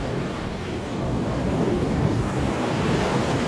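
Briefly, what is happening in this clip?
Ocean surf.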